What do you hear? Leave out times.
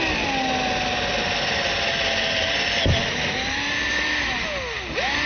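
Black+Decker cordless drill running as a bit bores a pilot hole through an OSB wall.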